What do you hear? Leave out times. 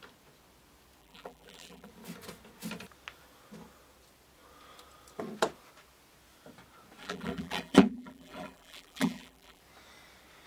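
Scattered light knocks, clicks and rubbing as a glass screen panel is worked loose and lifted out of an old veneered-plywood TV cabinet.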